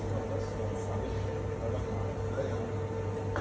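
Electric meat grinder's motor running with a steady hum, and a single sharp click about three seconds in.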